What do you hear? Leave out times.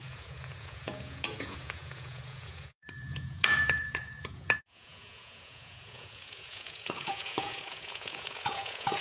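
Sliced onions sizzling in hot oil in a steel kadhai, with a metal ladle stirring and now and then clinking against the pan. The sizzle breaks off briefly several times.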